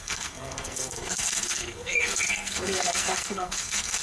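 Low voices talking, with scattered crackles and rustles. A bird gives two short high chirps a little after two seconds in.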